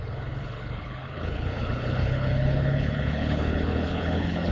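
Suzuki Gixxer SF 150's single-cylinder engine pulling away and accelerating, its pitch rising steadily and growing louder.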